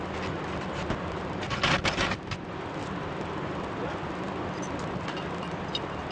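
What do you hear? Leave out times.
Metal clatter and clicks of hands-on work at a truck's rear axle as a steel floor jack is set under the radius arm.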